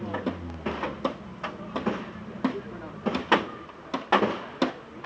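Irregular sharp knocks and clicks, about two or three a second.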